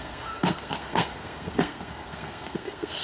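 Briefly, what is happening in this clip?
Sharp plastic clicks and snaps with short rustles, from a clip-lock plastic food box being handled and its lid unclipped. The clicks come singly and unevenly.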